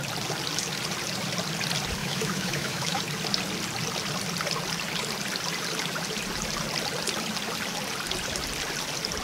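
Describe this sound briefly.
Small forest brook running over stones, a steady trickling rush of water.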